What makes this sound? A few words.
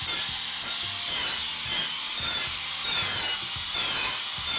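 angle grinder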